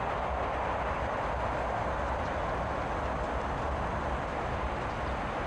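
Steady rushing outdoor ambience from the installation's soundtrack, fading slowly, with one sharp click right at the start.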